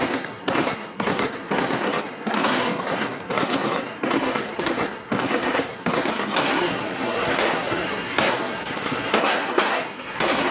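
Rapid, irregular gunfire: a dense string of sharp shots, a few a second, over a constant rushing background.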